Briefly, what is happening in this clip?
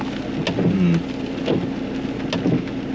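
Car engine idling, heard from inside the cabin.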